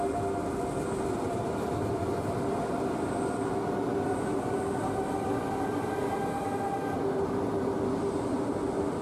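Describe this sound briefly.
SNCF Z 26500 (TER 2N NG) double-deck electric multiple unit running out of the station past the platform: its traction motors whine over steady wheel and rail noise, one tone rising slowly as it gathers speed.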